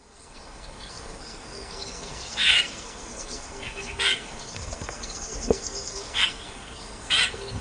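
White-winged grosbeak calling: four short, loud calls, each a quick falling note, one to two seconds apart. A fast, high-pitched ticking trill runs behind the first three.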